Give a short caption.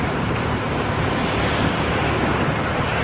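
Motorbike being ridden along a road: steady engine and road noise with wind buffeting the microphone, swelling now and then.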